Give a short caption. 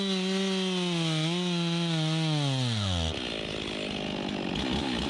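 Stihl MS 362 two-stroke chainsaw with a 45 cm bar cutting branches off a felled conifer: three spells at full throttle, the pitch sagging and bending as the chain bites into the wood.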